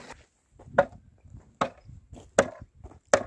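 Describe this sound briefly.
Pair of oxen pulling a wooden plough through dry soil.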